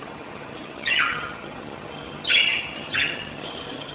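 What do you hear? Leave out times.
Budgerigar chirping.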